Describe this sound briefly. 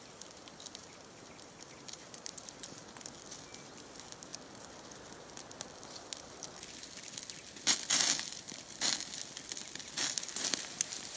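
Wood fire crackling.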